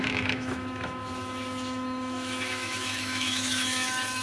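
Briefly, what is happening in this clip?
Woodworking jointer running with a steady hum and whine.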